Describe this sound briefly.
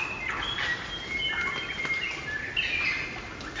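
A group of crimson rosellas singing and chattering: many short, clear, bell-like whistled notes at varied pitches among chattering calls.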